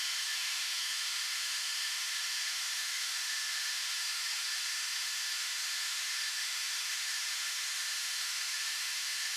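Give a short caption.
Induction cooktop running under a pan: a steady hiss from its cooling fan with a few faint high whining tones, unchanging throughout.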